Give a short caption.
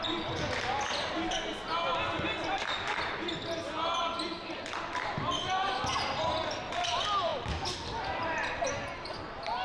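Live court sound of a basketball game.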